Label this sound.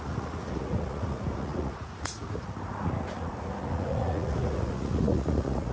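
golf club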